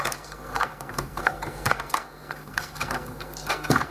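Irregular small clicks and plastic rattles as wire connectors are worked loose and pulled from the circuit board inside the oscilloscope's plastic case.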